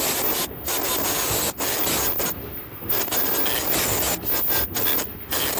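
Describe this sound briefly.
Headband N95 mask-making machine running: a steady hiss and rubbing mechanical noise as fabric feeds through its rollers and stations, briefly dropping out several times.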